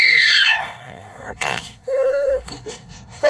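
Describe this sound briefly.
Baby girl crying.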